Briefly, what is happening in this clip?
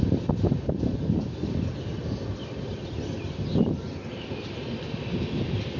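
Passenger train running at speed, heard from a coach doorway.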